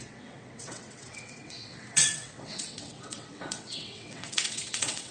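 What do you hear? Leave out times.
Cooking utensils clicking and scraping on an iron tawa as a puran poli is flipped and ghee is spread.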